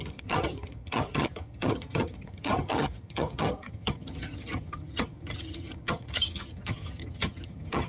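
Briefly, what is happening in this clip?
Groceries set down on a refrigerator's glass shelves: a string of irregular knocks and clunks from cans, plastic jugs and containers.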